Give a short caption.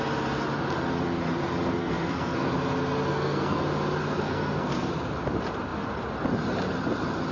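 Duesenberg straight-eight engine running as the car drives, heard from the cabin.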